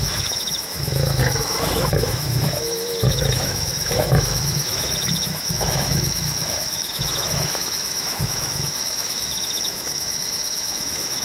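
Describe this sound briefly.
Lions growling over a carcass as they feed, with sharp cracks of tearing and crunching.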